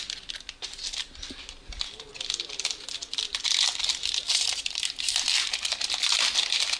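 A foil hockey card pack wrapper being torn open and crinkled by hand. The crackling grows louder and denser about halfway through.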